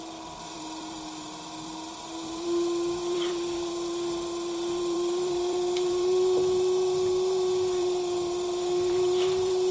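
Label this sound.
pottery wheel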